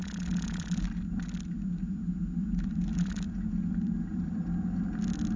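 Mazda Miata's four-cylinder engine running steadily, heard from inside the open cockpit, with short bursts of wind noise on the microphone several times.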